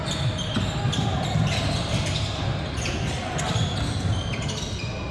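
Indoor gym game sounds: a ball bouncing on a hard court, short high squeaks, and background crowd chatter in a large echoing hall.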